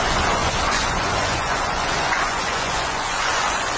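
Hurricane-force wind and driving rain: a steady, loud rushing noise with no letup.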